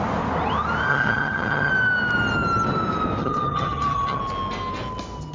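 Japanese police motorcycle siren giving one long wail. It rises quickly about half a second in, then slowly falls in pitch, over traffic noise.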